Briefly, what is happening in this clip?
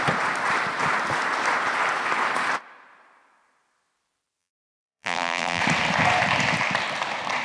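Congregation applauding.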